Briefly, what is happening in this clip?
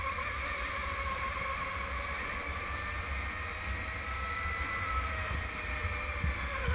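Electric go-kart's motor whining, its pitch rising and falling as the kart speeds up and slows through the corners, over a steady low rumble.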